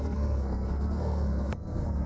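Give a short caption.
Engines of sports cars pulling away one after another at low speed, among them a Ferrari California and a Roush Ford Mustang.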